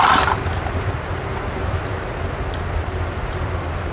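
Handling of an 1858 Remington black powder revolver while it is being loaded: a short scraping sound about a quarter second in, then two faint clicks a second or two later.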